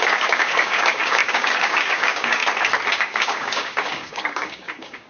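Audience applauding, dense clapping that starts to thin out and fade about three and a half seconds in.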